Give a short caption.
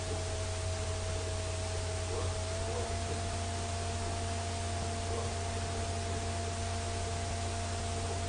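Steady low electrical hum with constant hiss: the recording's background noise.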